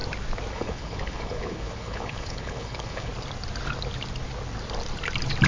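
Water pouring and trickling out of a fishing trap lifted from a pond as it drains, with a few small handling knocks.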